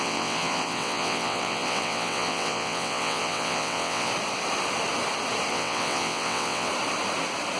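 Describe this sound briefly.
Waterfall pouring over rock into a pool.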